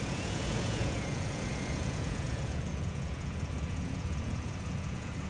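Jet airliner's engines running on the runway, heard from a distance as a steady low rumble with hiss, and a faint wavering high whine in the first two seconds.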